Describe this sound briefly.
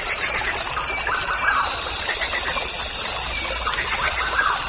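Recorded nature ambience.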